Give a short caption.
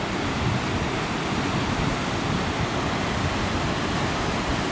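White-water rapids rushing steadily, with large standing waves breaking, and wind buffeting the microphone.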